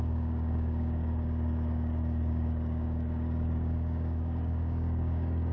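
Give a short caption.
Engine of an Abarth hillclimb car heard from inside the cabin under load.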